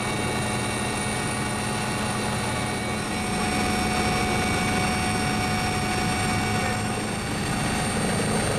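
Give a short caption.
Helicopter running steadily, heard from aboard: a constant rotor and turbine drone with steady high whining tones over it.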